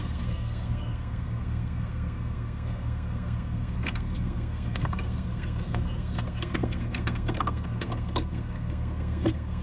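Wires and plastic connectors being handled and pushed onto an HVAC control board: scattered small clicks and rustles, several close together in the second half, over a steady low machine hum.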